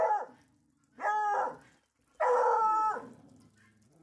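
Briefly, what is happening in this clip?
An American-type hunting hound (cachorro americano) baying.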